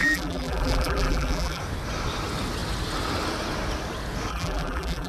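Wind on the microphone: a steady low rumble with a light hiss, without change.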